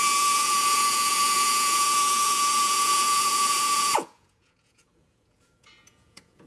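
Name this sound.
air ratchet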